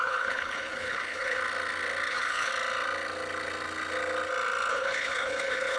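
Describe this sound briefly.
DeWalt scroll saw running.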